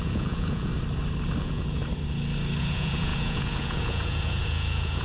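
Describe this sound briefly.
Motorcycle engine running at a steady, even pace while riding, with tyre and wind noise from the gravel road.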